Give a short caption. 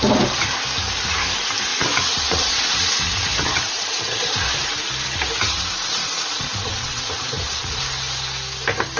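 Raw chicken pieces sizzling steadily in hot oil and sautéed onions in a non-stick wok, with a few scattered knocks.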